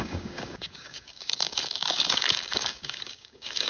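Crackling, crunching rustle of leaf litter and brush close to the camcorder microphone, with scattered sharp clicks and a dense run of crackles in the middle. It cuts off abruptly at the end.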